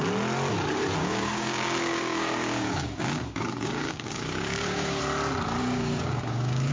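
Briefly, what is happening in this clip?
Mud racing truck's engine revving hard, its pitch climbing and falling again and again as the throttle is worked through the turns.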